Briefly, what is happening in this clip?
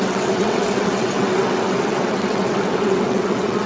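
Honeybees humming steadily over the open frames of a hive.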